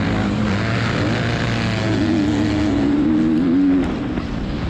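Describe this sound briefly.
Motocross bike engine heard up close from the bike itself.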